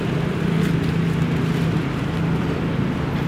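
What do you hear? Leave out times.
A steady low hum of a running motor or engine, holding level throughout, with faint scattered clicks over it.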